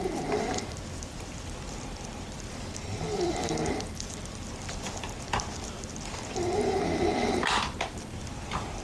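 Small plastic toys and wrapped candy being handled: soft handling noise with a few small clicks, and one sharp click about seven and a half seconds in.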